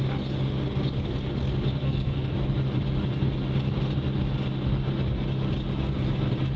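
ATV (quad bike) engine running with a steady, unchanging drone.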